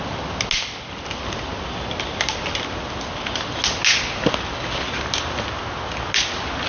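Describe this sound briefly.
Dry dead sticks snapping as they are broken by hand for firewood: a series of sharp cracks.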